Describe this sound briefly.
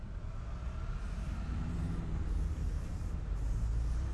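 Heavy vehicle traffic going by on the street.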